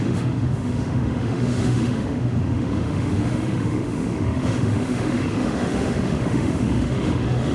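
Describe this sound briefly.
Double-stack container freight train rolling past close by: a steady, loud rumble of wheels on rail, with scattered clicks from the wheels.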